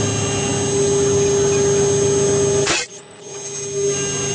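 Mini CNC router spindle running steadily with a high whine as its engraving bit cuts letters into a copper-alloy disc. About three seconds in there is a sharp click, and the sound nearly cuts out for about a second before the running resumes.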